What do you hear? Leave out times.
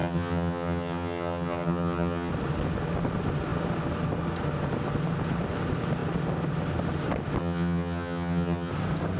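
Twin Mercury Verado 350 supercharged six-cylinder outboards running at speed, a steady low drone over the rush of the wake and wind on the microphone.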